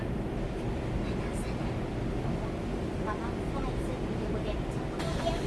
Linnei, Yunlin - inside the Trains
1 February, ~20:00